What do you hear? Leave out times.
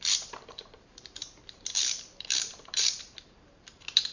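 Ratchet handle from a 46-piece socket set clicking as it is worked back and forth, in repeated short bursts of rapid clicks with brief pauses between.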